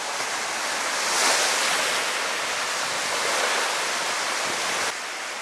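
Small sea waves breaking and washing up on a sandy beach: a steady hiss of surf that swells twice, about one and a half seconds in and again a little past three seconds, as waves wash in. The hiss drops a little about five seconds in.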